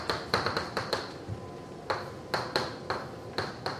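Chalk writing on a blackboard: an irregular run of sharp taps and short scratches as symbols are written, with a brief pause near the middle.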